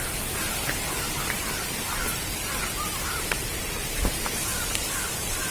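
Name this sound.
animal calls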